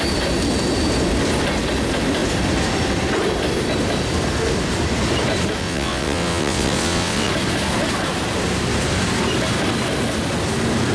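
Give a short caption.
Freight train of covered hoppers and tank cars rolling past close by at a steady pace: a continuous rumble and clatter of steel wheels on the rails.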